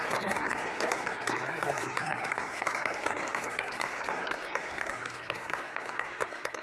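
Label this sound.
applause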